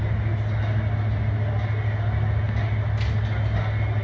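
A motor running with a steady, unchanging low hum.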